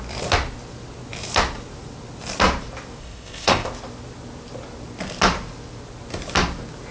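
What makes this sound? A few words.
knocks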